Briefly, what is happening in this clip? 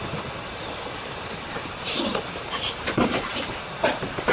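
Basketball bouncing on a concrete driveway and being shot at a hoop: a string of short, sharp thuds at irregular intervals, heard from some distance.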